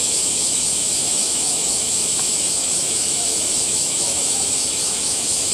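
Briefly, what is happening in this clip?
Steady, high-pitched chorus of cicadas with a fine, fast pulsing, over a low murmur of background noise.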